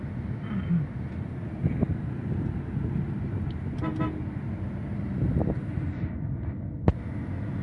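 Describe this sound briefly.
Steady vehicle rumble heard from inside a car cabin.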